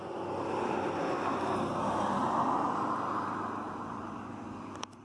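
Road noise of a passing vehicle, swelling and then fading, cut off abruptly with a click near the end.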